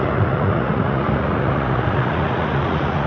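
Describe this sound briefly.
Fokker twin-jet airliner on final approach with landing gear down, its rear-mounted Rolls-Royce Tay turbofans whining over a steady rush of jet noise. The whine glides slowly lower in pitch as the noise swells while it flies past.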